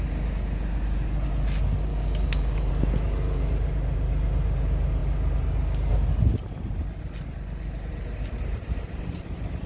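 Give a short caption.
Scania G450 truck's diesel engine idling.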